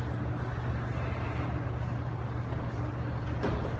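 Steady low fan hum with an even rush of moving air, and a single short click near the end.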